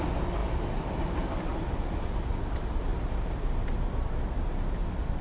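Steady low rumble of passing vehicles in city streets.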